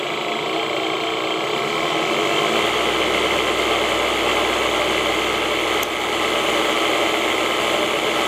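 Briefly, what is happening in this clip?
Belt-driven spindle of a CNC-converted benchtop milling machine running at speed.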